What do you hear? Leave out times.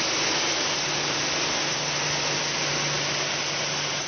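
Three-head wide-belt planer sander running, a steady mechanical drone with a few humming tones that shift over time.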